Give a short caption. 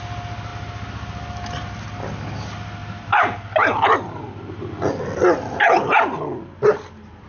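Boxer dog play-barking.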